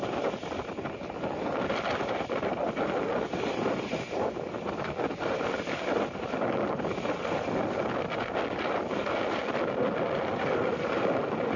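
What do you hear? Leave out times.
Steady wind buffeting the microphone, with choppy lake water lapping against the shore.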